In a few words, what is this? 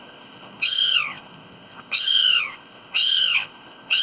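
cat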